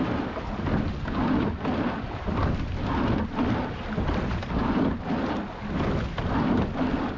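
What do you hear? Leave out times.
Wind buffeting the microphone of an action camera on a rowing boat, over water rushing and splashing along the hull. The noise swells and eases in a steady rhythm with the rowing strokes, with frequent short knocks from the oars and rigging.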